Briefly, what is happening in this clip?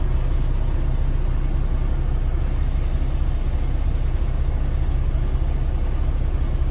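Semi truck's diesel engine idling, heard from inside the cab as a steady low drone.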